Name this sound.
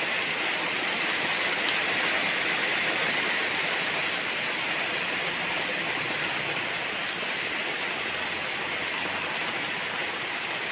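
rain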